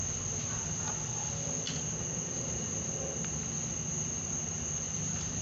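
Night-time insect chorus, a steady high-pitched trill such as crickets make, with a single sharp click about one and a half seconds in.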